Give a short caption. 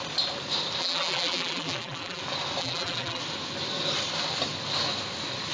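Beaten eggs frying in hot oil in a wok: a steady sizzle that slowly eases.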